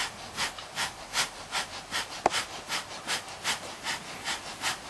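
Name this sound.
scraping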